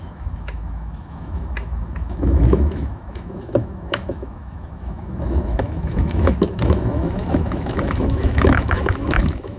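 Mobility scooter driving along a road: a steady low rumble of road and wind noise with scattered clicks. A quick run of loud knocks and rattles comes near the end.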